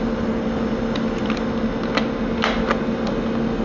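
A few keyboard key presses, sparse clicks with one sharper than the rest a little past halfway, over the steady hum of running computer fans.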